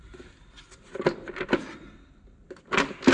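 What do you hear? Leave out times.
Scattered clicks and knocks of a valve cover being set onto a VW TDI pump-injector engine's cylinder head and fastened down by hand.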